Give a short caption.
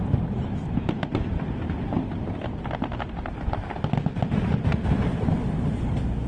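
Aerial fireworks display.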